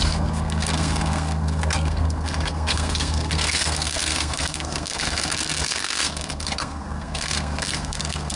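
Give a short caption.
Plastic food packaging crinkling and rustling in quick irregular crackles as it is handled and torn open.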